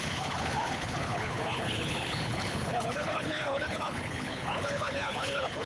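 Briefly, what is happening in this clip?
Busy street commotion: several people's voices shouting and calling over steady road traffic noise, with short high-pitched tones coming and going.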